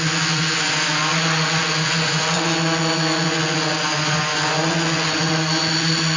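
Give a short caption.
iDEAFLY IFLY-4S drone's motors and propellers running in flight: a loud, steady buzzing hum whose pitch wavers slightly up and down.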